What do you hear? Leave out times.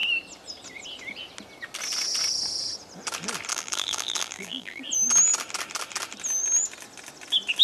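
Male firethroat singing.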